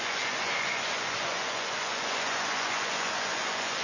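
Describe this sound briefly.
Ersey 5-litre water-bottle filling and capping line running: a loud, steady mechanical din of the conveyors and the rotary filler-capper working.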